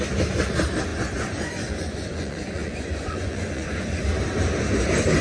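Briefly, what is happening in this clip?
Loaded railroad tank cars of a freight train rolling past close by, their steel wheels rumbling on the rails, the rumble growing louder through the first part.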